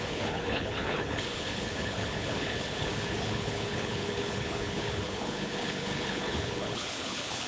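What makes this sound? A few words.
water spray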